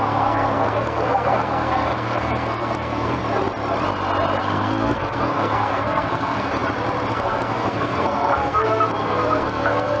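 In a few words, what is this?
motorcycle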